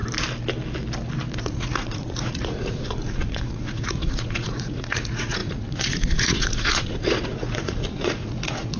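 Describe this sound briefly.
Close-up biting and chewing of deep-fried samosas: crisp pastry crunching and chewing, irregular throughout, with a few louder bites.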